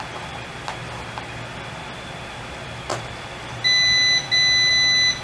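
Multimeter continuity beeper sounding a steady high beep about three and a half seconds in, cutting out briefly twice as the ROM switcher's toggle switch is wiggled. The continuity comes and goes: the switch contact is intermittent, which the owner takes for a bad switch.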